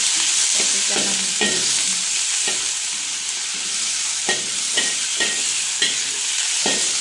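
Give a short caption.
Pork pieces sizzling in hot oil in a wok.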